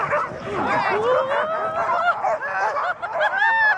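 A team of harnessed sled dogs yelping, barking and whining all together in excitement as the run gets under way: many overlapping high cries, some short and some long and rising.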